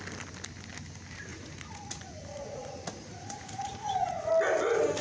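A dog whining in a high, wavering tone from about two seconds in, then a loud short bark near the end.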